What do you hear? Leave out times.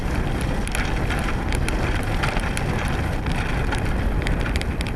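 Road bike riding over a rough dirt track: wind buffeting the microphone and the tyres rumbling over the ground, with many sharp rattling clicks from the bike.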